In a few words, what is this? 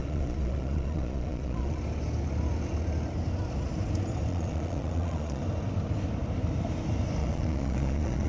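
truck engine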